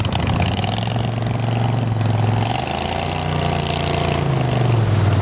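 Boat motor running steadily, its pitch shifting a little in the middle, with a hiss of wind or spray over it.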